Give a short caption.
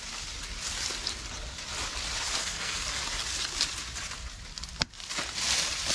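Dry sugarcane leaves rustling and crackling as a cane stalk is broken off and handled, with a few sharp snaps.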